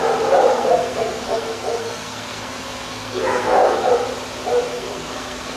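Dogs barking in a shelter kennel: a run of several barks at the start, another cluster about three and a half seconds in, and a single short bark about four and a half seconds in.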